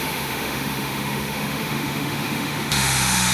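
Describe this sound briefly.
Kubota M6040SU tractor's diesel engine running steadily under load while its rear rotary tiller churns a flooded rice paddy, with splashing mud and water.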